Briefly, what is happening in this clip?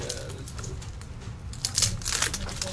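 Cellophane wrapper of a 1981 Topps football cello pack crinkling and crackling as it is worked open by hand, in irregular short crackles.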